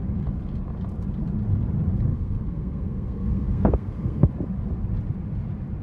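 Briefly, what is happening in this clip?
Low rumble of a car driving along, heard from inside the cabin.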